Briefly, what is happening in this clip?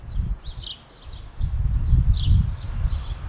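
Small birds chirping in short, quick calls over a low rumble.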